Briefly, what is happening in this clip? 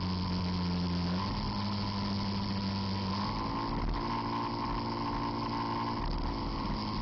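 Peugeot Jetforce Compressor scooter engine running hard at road speed, heard from a camera mounted on the scooter.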